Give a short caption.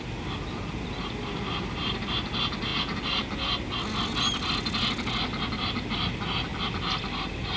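Wild animal calls from the bush.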